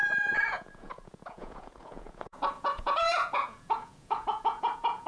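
Broody Icelandic hen clucking. It opens with one long drawn-out call, gives a louder call about three seconds in, and then settles into a steady run of short clucks at about five a second. This is the clucking of a hen that is sitting on eggs, which sounds different from a normal hen's and which the owner calls talking to her chicks.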